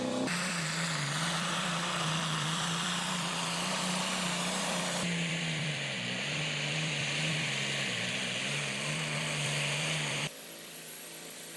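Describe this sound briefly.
Diesel engines of pickup trucks and a pulling tractor running hard under load as they drag a weight-transfer sled, in short clips that cut abruptly from one to the next. The engine pitch dips and recovers several times as the engines lug against the sled.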